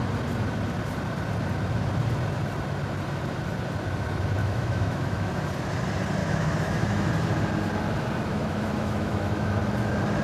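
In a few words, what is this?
train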